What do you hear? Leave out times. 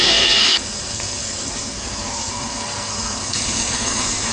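Narrow-gauge steam locomotive hissing steam.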